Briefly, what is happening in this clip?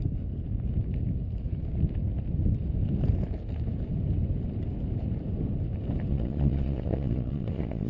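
Mountain bike descending a rough trail, heard from a helmet camera: a steady rumble and rattle of tyres and frame over gravel, dirt and leaf litter, with wind on the microphone.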